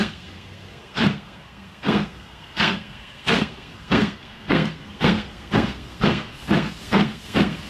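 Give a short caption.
Exhaust beats of Taff Vale Railway O2 class 0-6-2 tank locomotive No. 85 working hard as it accelerates.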